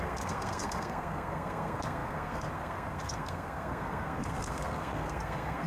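Insulated screwdriver tightening a brass terminal screw on a new wall switch: a few faint, scattered clicks and scrapes of metal on metal over a steady low room hum.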